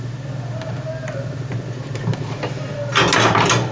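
Small ticks and clicks from removing a ceramic capacitor from a circuit board and handling its wire leads, with a cluster of louder sharp clicks about three seconds in, over a low steady hum.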